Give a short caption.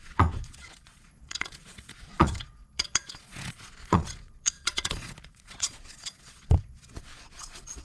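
Teflon thread tape being pulled off its roll and wrapped around a brass threaded adapter, a faint crinkly hiss.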